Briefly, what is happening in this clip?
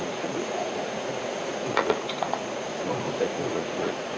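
Jetboil gas stove burner running with a steady hiss as water heats.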